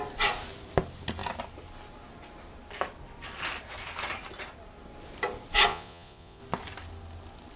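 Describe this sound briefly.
Metal spatula scraping and knocking on a flat-top griddle as a blackened fish fillet is lifted off, over a faint sizzle. The scrapes come in irregular strokes.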